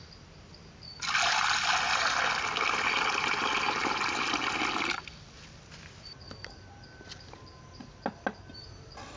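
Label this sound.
pouring water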